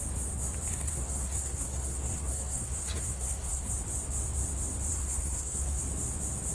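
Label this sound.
insect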